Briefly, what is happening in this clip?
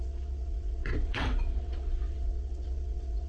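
Metal fork clinking against a glass plate.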